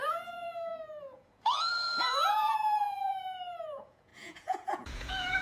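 Small dog (Chihuahua) howling: two long howls, each rising and then sliding down in pitch, the second starting about one and a half seconds in and lasting over two seconds.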